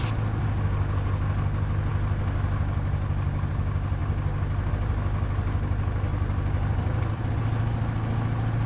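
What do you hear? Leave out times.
Jodel DR1050 light aircraft's piston engine running steadily on the ground, heard from the cockpit.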